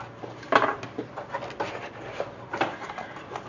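Cardboard box being handled and opened: a few short scrapes and rustles of stiff cardboard sliding against cardboard as the inner box comes out of its sleeve.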